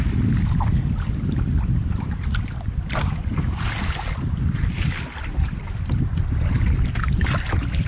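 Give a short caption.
Wind buffeting the microphone on open water, a steady low rumble, with the splash of kayak paddle strokes and lapping water coming through now and then.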